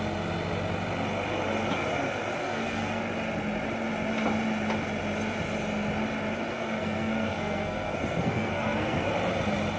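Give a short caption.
Sumitomo S265 hydraulic crawler excavator's diesel engine running steadily while it digs. There are a few short knocks.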